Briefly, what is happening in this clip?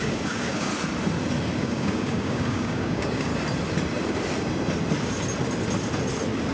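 Railcars of a long train, flatcars loaded with trailers, rolling past close by: a steady rumble of wheels on rail with scattered clicks as the wheels cross rail joints.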